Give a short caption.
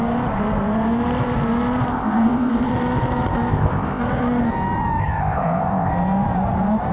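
Mazda RX-7 drift car's engine revving hard, its pitch rising and falling constantly, with tyre squeal as the car drifts through the corners.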